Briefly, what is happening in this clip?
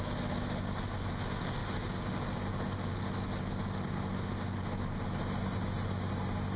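Cirrus SR22's 310-horsepower six-cylinder piston engine and propeller running steadily in flight, a constant deep drone heard inside the cabin.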